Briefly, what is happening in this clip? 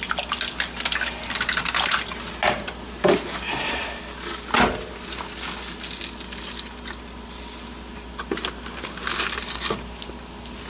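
Wire whisk stirring thick cheese sauce in a saucepan.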